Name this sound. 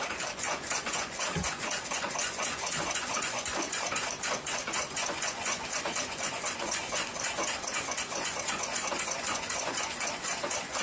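clock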